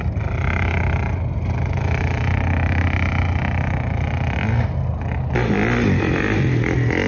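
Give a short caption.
Sport quad (ATV) engine revving, its pitch rising and falling with the throttle.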